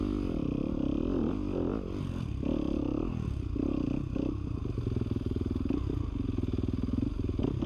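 Yamaha WR250F dirt bike's four-stroke single-cylinder engine revving up and down as it picks its way over a rocky trail, with a few knocks from the bike over the rocks.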